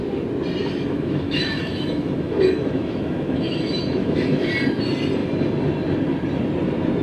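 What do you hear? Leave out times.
Freight cars rolling past close by: a steady rumble of steel wheels on rail.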